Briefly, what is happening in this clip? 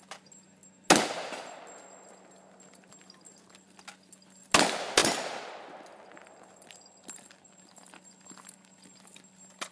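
Shotgun shots.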